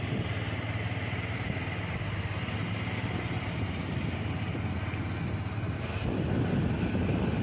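Honda Activa scooter engine running as it rides along, a steady low hum under a rushing noise that gets somewhat louder about six and a half seconds in.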